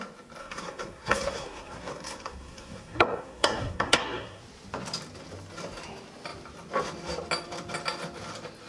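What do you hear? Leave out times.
Chrome faucet and its braided steel supply hoses being fed down through the mounting hole in a countertop and set in place.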